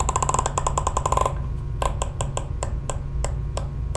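Arken EP5 riflescope elevation turret being dialled by hand, its detents giving crisp tactile clicks. A fast run of clicks comes first, then about one and a half seconds in, after a short pause, it slows to single clicks at about five a second.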